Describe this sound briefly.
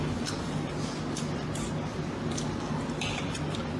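A fork and spoon clinking and scraping against a plate now and then as a meal is eaten.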